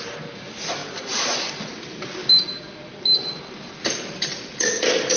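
Stainless steel ADA push-plate door switch pressed by hand over and over, a quick run of clicks and knocks from about four seconds in. The switch has failed, and the doors do not open. Two short high beeps come just before the presses.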